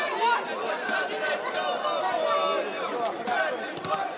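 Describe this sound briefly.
Babble of several voices talking over one another, the ambient chatter of people at a football match, with a few faint knocks among it.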